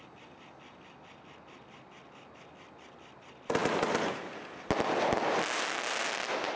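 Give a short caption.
AFW Mighty Mantis 500-gram, 32-shot firework cake firing.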